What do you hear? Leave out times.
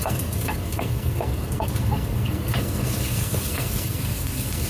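Sliced shallots sizzling in hot oil in a wok while a wooden spatula stirs them, knocking and scraping against the pan.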